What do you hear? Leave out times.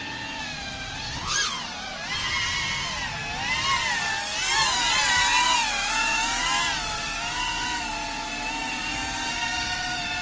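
FPV drone's brushless motors and propellers whining as it flies, the pitch rising and falling with the throttle.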